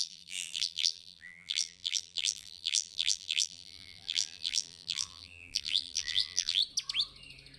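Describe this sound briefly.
Bar-winged prinia (ciblek) singing.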